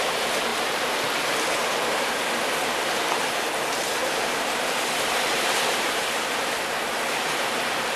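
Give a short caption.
Steady rushing noise of wind and waves on choppy open water.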